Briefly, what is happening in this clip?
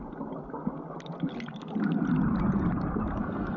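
Underwater breathing of a scuba diver.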